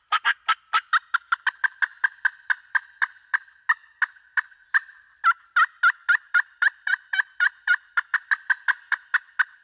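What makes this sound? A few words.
turkey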